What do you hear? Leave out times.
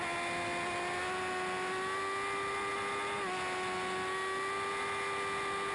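Superbike engine running hard at high revs.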